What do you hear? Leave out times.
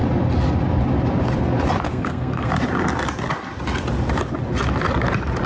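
Cardboard box and clear plastic packaging of a refrigerator water filter being handled and opened: irregular scraping, crackling and clicking.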